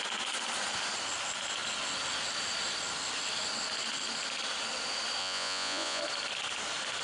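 Night insects such as crickets chirping: a steady high drone with short bursts of rapid pulsed chirps every couple of seconds, faint overall.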